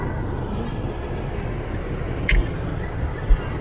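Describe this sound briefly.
Steady road and engine noise of a vehicle heard from inside the cabin, creeping along in traffic.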